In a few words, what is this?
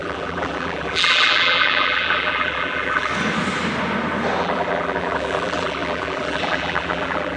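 ice rink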